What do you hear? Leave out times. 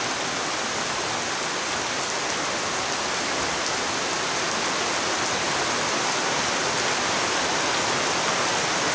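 Heavy rain pouring steadily onto leaves and muddy floodwater.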